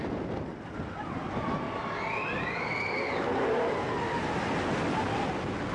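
Vekoma roller coaster train running on its track, with rumble and wind rush on the microphone, and a brief cry that rises and falls in pitch about two and a half seconds in.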